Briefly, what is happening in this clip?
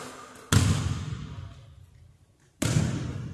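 A basketball banging off the hoop and bouncing on a hardwood court: five sharp bangs, each ringing out in the long echo of a large empty gym.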